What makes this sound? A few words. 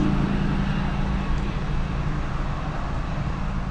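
machine hum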